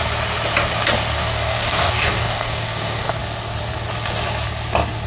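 Dry-prawn bhaji sizzling softly in a hot non-stick kadhai while it is scooped out onto a plate, with about half a dozen short scrapes and knocks of the serving utensil against pan and plate.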